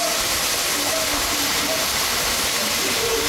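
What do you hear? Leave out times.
Steady hiss of running water in a rocky gorge, with faint voices talking now and then.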